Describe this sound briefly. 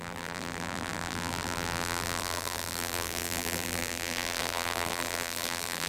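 Cars passing on a rain-soaked road, tyres hissing through the wet surface.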